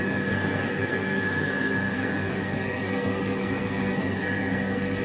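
Steady electrical or machine hum with a thin high whine above it, unchanging throughout.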